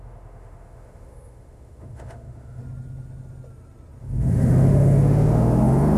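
Mercedes GL450's V8 exhaust, with a 20 mm hole drilled before each rear muffler, rumbling low at light throttle, then about four seconds in a sudden hard acceleration, loud, with the engine note rising in pitch as the SUV pulls away.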